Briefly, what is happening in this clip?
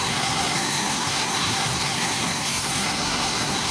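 Large vertical band saw running steadily as a plank is pushed through it and ripped lengthwise, a loud machine noise that holds level without a break.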